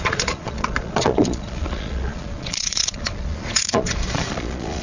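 Socket ratchet wrench tightening bolts: a string of sharp ratchet clicks, with two longer rattling ratchet runs about three and four seconds in.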